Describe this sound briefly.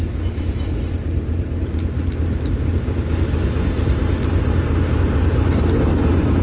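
BR Class 33 diesel locomotive with its Sulzer eight-cylinder engine running as it draws a train of coaches slowly past.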